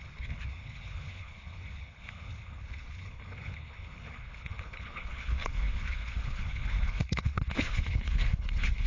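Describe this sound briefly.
Land yacht rolling over a cracked dry lakebed, with wind on the onboard microphone.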